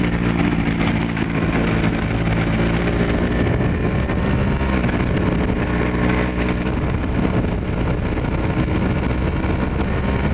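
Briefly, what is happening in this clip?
A road vehicle's engine running while driving, its pitch rising and falling with changes in speed, over a steady rumble of wind and road noise on the camera.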